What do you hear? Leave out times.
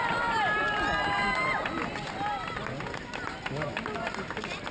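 Many runners' footsteps slapping on the asphalt road as a pack streams past.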